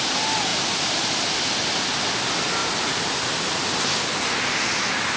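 Large waterfall in heavy flow, its white water pouring over stepped rock ledges: a loud, steady rush.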